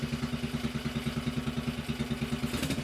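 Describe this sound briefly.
Horex Regina single-cylinder four-stroke motorcycle being kick-started: about four kicks, each a loud clattering stroke.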